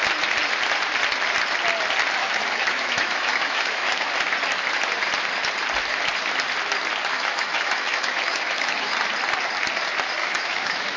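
Audience applauding: dense, steady clapping that tapers a little near the end.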